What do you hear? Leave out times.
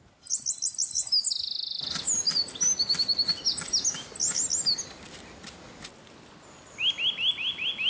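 Birds singing.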